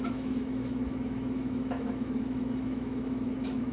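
A steady machine hum, like a fan or motor, with a few faint light clicks and taps.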